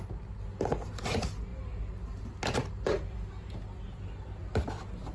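A handful of short light knocks and clicks at irregular intervals, the loudest near the middle, from objects being handled on a hard surface, over a low steady hum.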